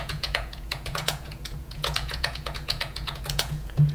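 Computer keyboard typing: faint, irregular runs of key clicks as a password is typed in twice, over a faint steady low hum.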